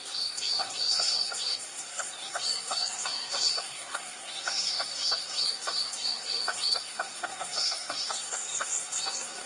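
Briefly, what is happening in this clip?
Flowing stream under a dense mixed chorus of dry-season West African woodland birds.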